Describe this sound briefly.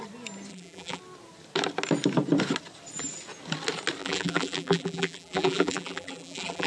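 Handling noise.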